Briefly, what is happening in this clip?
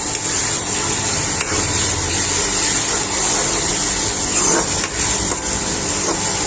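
Finely chopped onion and green chilli sizzling steadily in hot oil in a metal kadhai, with a spoon now and then clicking against the pan as it is stirred.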